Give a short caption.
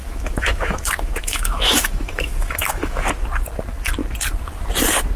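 Close-miked chewing and biting of soft chocolate cake taken off a spoon, with frequent short, sharp wet mouth clicks, over a steady low hum.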